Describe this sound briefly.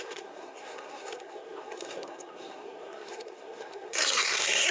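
Steel shovel scraping and digging into wet clay and gravel.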